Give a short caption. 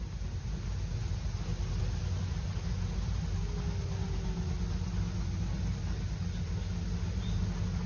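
Powerboat engines running at low speed under a steady rush of falling water from a waterfall, with a deep continuous rumble.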